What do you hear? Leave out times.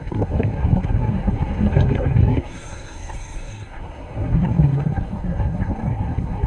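A scuba diver breathing through a regulator underwater.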